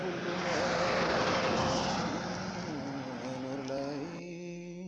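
A long held pitched tone that shifts pitch slightly a few seconds in, with a rushing noise that swells up in the first two seconds and fades. It cuts off suddenly near the end.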